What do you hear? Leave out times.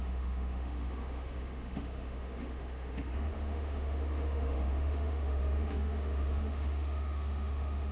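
Doosan wheeled excavator's diesel engine running steadily under load as the machine digs and drives.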